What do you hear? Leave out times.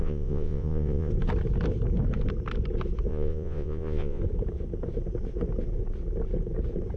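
Loaded three-wheeled jogging stroller, used as a cargo cart, rolling over rough asphalt: a steady rumble from the wheels with constant small rattles and clicks from the frame and load. Wind buffets the microphone.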